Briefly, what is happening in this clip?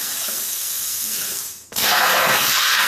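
Hypertherm Powermax 30 XP plasma cutter on a CNC table cutting sheet metal.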